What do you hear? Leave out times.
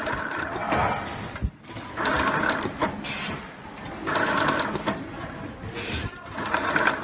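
Automotive wire-harness joint taping machine cycling.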